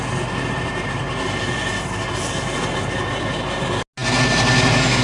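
A forge fire running steadily with a low hum, heating a steel axe head for hardening. The sound cuts out briefly about four seconds in, then comes back a little louder.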